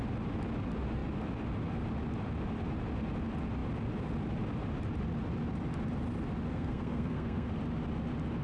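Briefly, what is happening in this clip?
Steady running noise of an N700A Shinkansen train at speed, heard inside the passenger car: an unbroken rumble with a faint low hum under it.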